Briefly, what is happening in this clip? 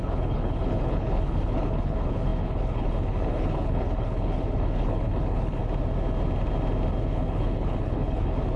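Helicopter engine and rotor running steadily: a loud, even drone with a few constant whining tones over it.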